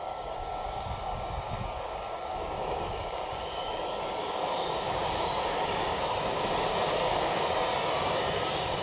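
Lambert Kolibri T50 model jet turbine spooling up: a roar that grows gradually louder, with a high whine rising steadily in pitch.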